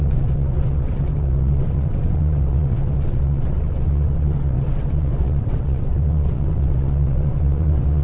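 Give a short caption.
Semi truck heard from inside the cab while driving at road speed: a steady low drone of engine and road noise, even throughout.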